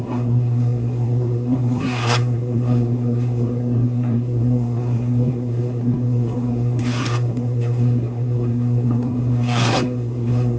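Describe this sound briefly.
Macramé cords rasping as they are pulled through and drawn tight into knots.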